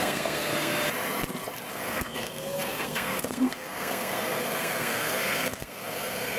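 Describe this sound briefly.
Numatic Henry canister vacuum cleaner running at full suction, its hose picking LEGO bricks off a carpet, the bricks clattering up the hose in scattered clicks.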